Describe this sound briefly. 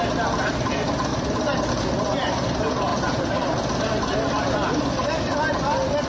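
Leyland OPD2/1 double-decker bus's six-cylinder diesel engine idling steadily, with the indistinct chatter of people standing nearby over it.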